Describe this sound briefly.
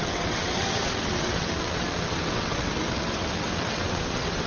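A waterfall crashing into its plunge pool, a steady, unbroken rush of water noise.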